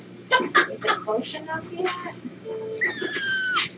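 A kitten mews once about three seconds in: a single long, high cry that falls slowly in pitch.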